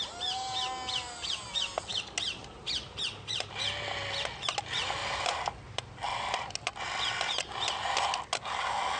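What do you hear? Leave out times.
Small electric gear motors of a toy remote-control tracked excavator, whirring in short bursts that start and stop as the arm and bucket are worked. There are sharp clicks between the bursts.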